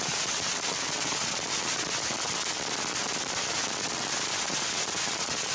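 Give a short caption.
Heavy rain falling steadily on forest leaves, an even, dense hiss with no let-up.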